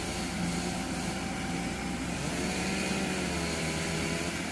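Rice combine harvester's diesel engine running steadily under heavy load while the machine struggles, bogged in deep mud. A wavering higher tone rises and falls over the drone from about halfway through.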